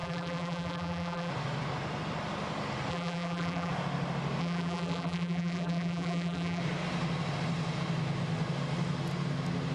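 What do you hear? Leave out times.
Freightliner Class 70 diesel locomotive's GE PowerHaul V16 engine running as it hauls a container train slowly past, growing steadily louder as it nears.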